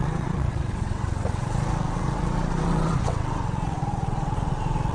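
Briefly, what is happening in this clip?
Hero Honda Super Splendor's single-cylinder four-stroke engine running steadily as the motorcycle rides along.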